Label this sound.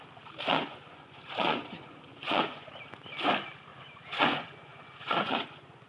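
water splash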